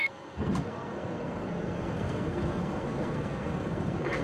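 Steady rushing background noise in the flight deck of an Airbus A350-900 on approach. A single thud comes just under a second in, and a short click near the end.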